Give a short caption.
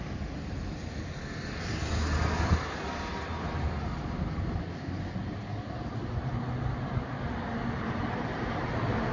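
Steady road traffic rumble.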